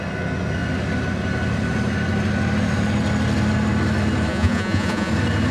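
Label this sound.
diesel locomotive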